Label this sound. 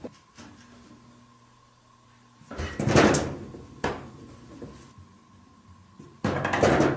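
sliding door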